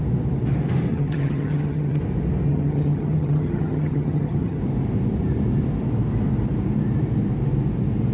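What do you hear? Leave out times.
Steady low rumble of a glassblowing studio's gas-fired furnace and glory hole burners running.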